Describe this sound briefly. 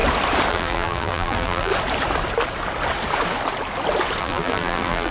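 Small waves lapping and splashing against shoreline rocks: steady gurgling, dotted with many small splashes.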